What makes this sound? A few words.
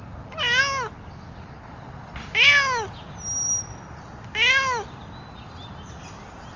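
cat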